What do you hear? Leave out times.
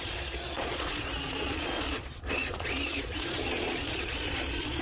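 Electric drive motor and gears of a 1:18-scale FMS Toyota FJ Cruiser RC crawler giving a steady high whine under throttle, with light crunching and rustling as the tyres go over dry grass and ice.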